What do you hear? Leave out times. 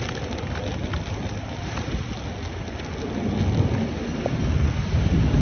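Wind buffeting the microphone over city street noise.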